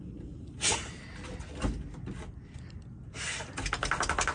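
Pit bull dog sniffing with her nose in the snow, ending in a quick, rapid run of sniffs over the last second or so.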